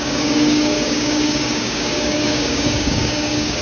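Tire retreading shop machinery running: a steady mechanical hum with one constant mid-pitched tone over a broad rushing noise.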